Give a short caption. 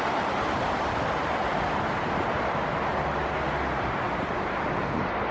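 Helicopter flying overhead, its rotor and engine a steady drone.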